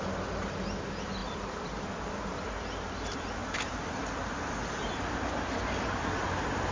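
Diesel locomotives of an approaching freight train running as a steady low drone, growing a little louder near the end as they draw nearer.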